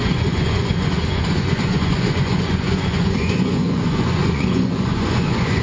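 Mustang drag car's engine idling steadily, loud and low through its exhaust.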